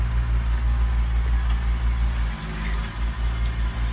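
A steady low hum, with a few faint sips and swallows as someone drinks from a water bottle.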